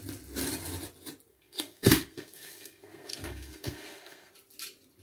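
Hands rustling and scratching at the packing tape and plastic document sleeve of a wrapped cardboard parcel, picking for an edge to open it, with one sharp knock about one and a half seconds in.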